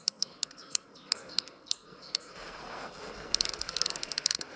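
Fixed-spool fishing reel clicking irregularly while a hooked barbel is played, with a quicker run of clicks about three and a half seconds in. Birds chirp alongside.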